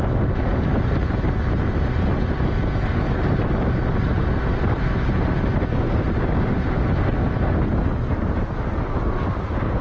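2001 Yamaha Vino scooter engine running steadily under load, climbing a hill at about 30 mph, with wind buffeting the microphone. The sound drops a little near the end.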